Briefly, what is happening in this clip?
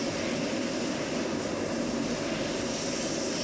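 Noritsu QSF V50 film processor running: a steady mechanical hum and whir, with two faint clicks late on.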